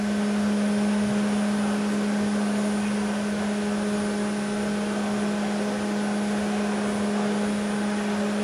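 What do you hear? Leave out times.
Steady machine hum: a strong unchanging low tone with fainter higher tones over a light hiss.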